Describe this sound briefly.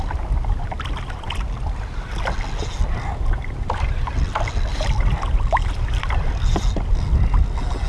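Wind buffeting the microphone with a steady low rumble, over small irregular splashes and lapping of water against a kayak hull.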